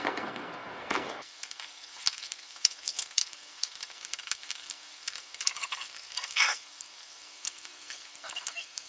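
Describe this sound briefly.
Scattered small clicks, taps and light rattles of hands working inside an opened iMac G5: connectors being unplugged and metal and plastic parts being handled.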